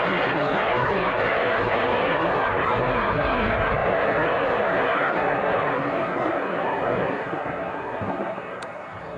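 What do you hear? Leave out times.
Jet engine noise from the Embraer KC-390's two IAE V2500 turbofans as the transport rolls along the runway.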